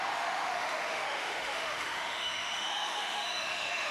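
Studio audience applauding, loud and steady, with high-pitched cries rising over the clapping from about halfway through.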